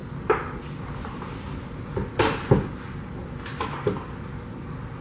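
Scattered knocks and clunks of a compound bow being set down and handled on a desk, the loudest about halfway through.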